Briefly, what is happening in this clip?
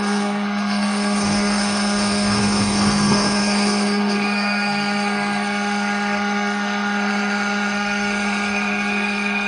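CNC router spindle running at steady high speed with a constant whine while its cutter mills a pocket into a laminated hardwood block.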